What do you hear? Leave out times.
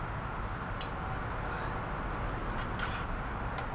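A steady low motor hum, with a few light clicks and taps of bike parts being handled at the headset.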